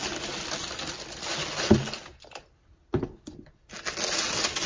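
Tissue paper crinkling and rustling as hands pull it back inside a cardboard shoebox, with two soft knocks, about one and a half and about two and a half seconds in.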